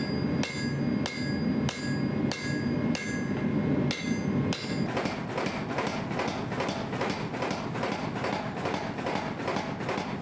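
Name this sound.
hammer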